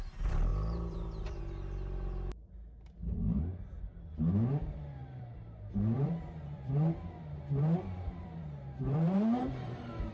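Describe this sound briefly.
Mazda RX-8's twin-rotor Wankel rotary engine started several times in separate spliced clips, each start catching into a steady high idle.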